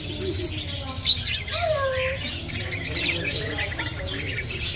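A flock of caged lovebirds and budgerigars calling together: a constant chatter of short, high chirps with a few sharper, louder shrieks.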